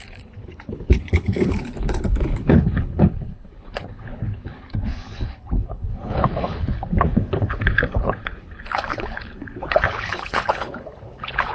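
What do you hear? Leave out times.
Irregular knocks, clicks and scrapes from someone shifting about and handling gear in a plastic sit-on-top fishing kayak.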